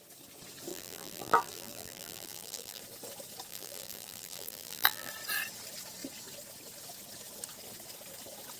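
A pot of eel-fish broth bubbling and a metal ladle dipping in and pouring broth, making a steady liquid trickling and splashing. Two sharp clicks stand out, about one and a half seconds in and again about five seconds in.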